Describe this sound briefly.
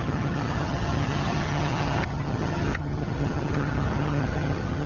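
Outdoor traffic noise.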